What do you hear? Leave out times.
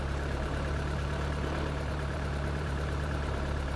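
A steady low engine hum, running at an even pitch and loudness with no revving.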